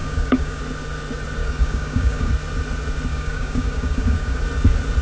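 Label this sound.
tap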